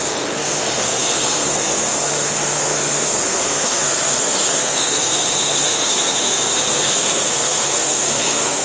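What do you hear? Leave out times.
Steady high-pitched drone of an insect chorus with outdoor background noise.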